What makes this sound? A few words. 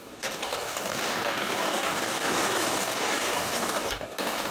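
skateboard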